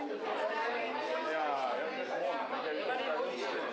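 Chatter of several people talking at once, overlapping conversations with no single voice standing out.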